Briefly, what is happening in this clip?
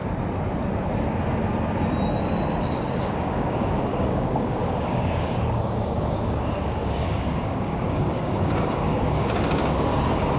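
Highway traffic with semi trucks: heavy diesel engines running and tyre noise from passing vehicles, steady throughout.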